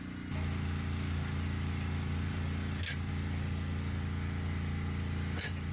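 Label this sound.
motor hum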